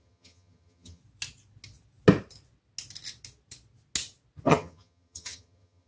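Small hand tools and a metal padlock being handled: a string of sharp clicks and clinks, with two louder knocks on the table about two and four and a half seconds in.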